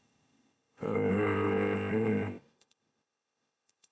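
A person's drawn-out hesitation sound, 'uhhh', held on one steady pitch for about a second and a half starting about a second in.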